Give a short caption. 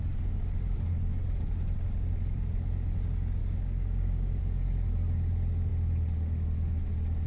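Engine and road noise heard from inside a moving vehicle's cabin.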